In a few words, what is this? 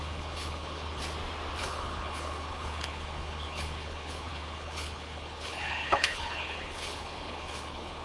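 livestock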